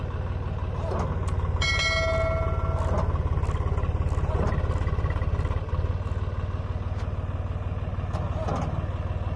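Diesel tractor engines running under load as a Mahindra Arjun 555 tows a log-laden Swaraj 744 FE out of mud. The engine pulse is heavier for a few seconds and then eases. About one and a half seconds in, a bell-like ding rings for about a second and a half.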